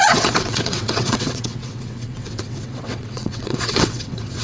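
Fingers scratching, tapping and rubbing on a small cardboard retail box while trying to pry it open one-handed. The scratches and light knocks come in short, irregular bunches, busiest in the first second and again near the end.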